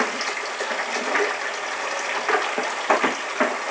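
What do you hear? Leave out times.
Hot strike water running steadily into a picnic-cooler mash tun, an even gushing fill.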